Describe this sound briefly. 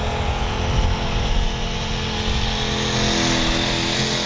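Pro stock diesel pickup truck engine running hard at high revs under load while pulling the sled.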